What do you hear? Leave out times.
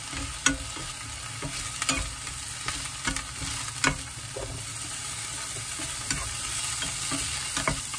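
A knife chopping on a wooden cutting board: evenly spaced strikes that speed up into a quick run.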